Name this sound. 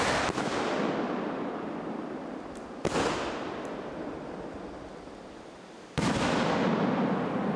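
fireworks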